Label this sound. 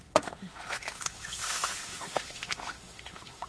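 water splash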